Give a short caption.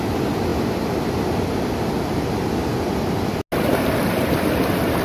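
River rapids, water rushing and splashing over rocks in a steady, unbroken noise.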